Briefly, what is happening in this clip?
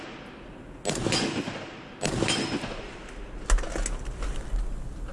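Gunshots: six sharp reports.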